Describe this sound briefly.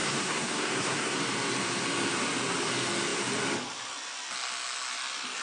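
Electric toothbrush buzzing during teeth brushing, a steady hum with a hiss.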